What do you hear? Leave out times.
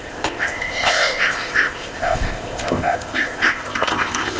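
Farmyard fowl calling with short, repeated honks and quacks.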